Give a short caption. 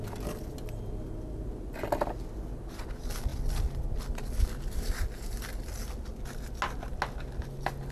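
Garden hand tool scraping and loosening the top layer of potting soil and dry leaves in a plastic bucket: irregular scratching and crunching, with a few sharper clicks.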